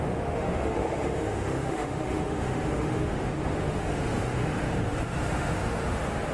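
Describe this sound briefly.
Riding on a motorized two-wheeler: steady engine and road noise.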